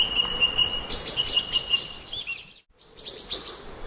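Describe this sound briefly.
Birds chirping and trilling.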